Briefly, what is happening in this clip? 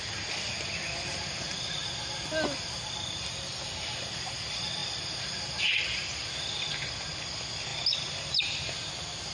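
Steady outdoor insect chorus, broken by a few short, high chirps that fall in pitch.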